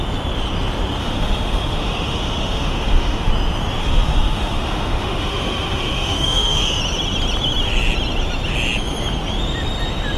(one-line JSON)
{"title": "Hawaiian Islands, USA - Seep soundscape ...", "date": "2012-03-18 16:29:00", "description": "Seep ... Sand Island ... Midway Atoll ... grey very windy day ... birds calling ... laysan duck ... laysan albatross calls and bill clapperings ... canaries ... red-tailed tropic bird ... open lavalier mics ...", "latitude": "28.21", "longitude": "-177.37", "altitude": "13", "timezone": "Pacific/Midway"}